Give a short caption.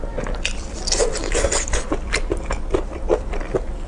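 Close-miked eating sounds: a person biting, tearing and chewing saucy braised meat off the bone.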